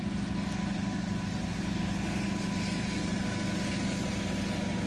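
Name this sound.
freight train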